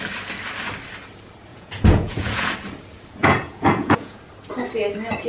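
Wood-burning stove being tended to get the fire going: a soft hiss of air at first, then sharp metallic knocks about one and a half and three and a half seconds in, with a couple of small clinks.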